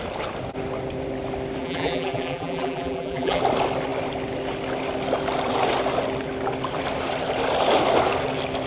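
Lakeside water moving and lapping at a dock, in gentle swells, under a steady motor hum that starts about half a second in.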